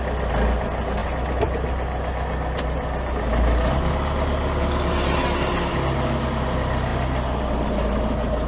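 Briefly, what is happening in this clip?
Manitou telehandler's diesel engine running steadily, heard from inside its cab.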